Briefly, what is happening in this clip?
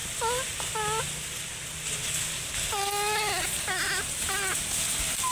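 Infant macaque crying with short, high, wavering whimpering calls repeated again and again.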